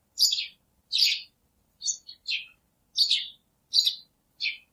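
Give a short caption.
A small bird chirping repeatedly.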